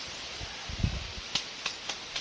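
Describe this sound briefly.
Tall cogon grass rustling and snapping as it is pulled and cut by hand, with low thumps and a quick run of sharp clicks.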